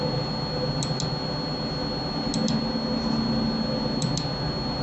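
Computer mouse clicking three times, each a quick pair of ticks, over a faint steady hum.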